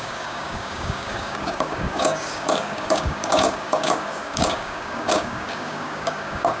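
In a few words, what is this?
carburetor parts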